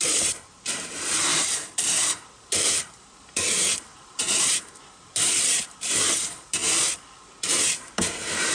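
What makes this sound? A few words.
scraping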